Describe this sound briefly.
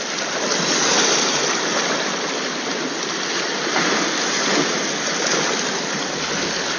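Sea surf.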